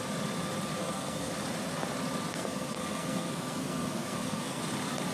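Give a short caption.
Steady rumble of idling truck engines, most likely the fire engines at the scene, growing gradually louder.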